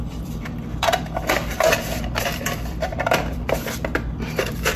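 A small old metal tin being handled and its lid put back on: a string of light clicks and taps, the two sharpest about a second and a half and just under two seconds in.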